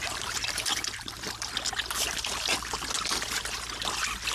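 A mass of carp thrashing and gaping at the water surface: dense, irregular splashing and wet slaps, the sharpest splash about a second in.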